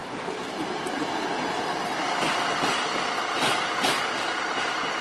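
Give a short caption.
Double-deck coaches clattering past over the rail joints, giving way to an electric train's steady hum of several even tones.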